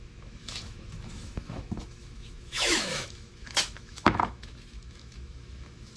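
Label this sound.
tape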